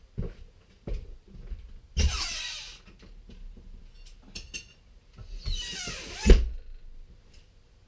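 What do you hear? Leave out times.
Handling noise in a workshop.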